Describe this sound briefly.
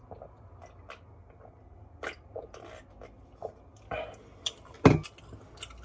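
A person biting and chewing crispy seasoned fried chicken (BHC Puringkle): a stream of sharp crunches and crackles as the coating breaks, with a few much louder bites.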